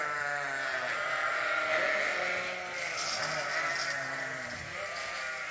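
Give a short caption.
A large flock of ewes and lambs bleating at feeding time, many wavering calls overlapping without a break. It is a loud din.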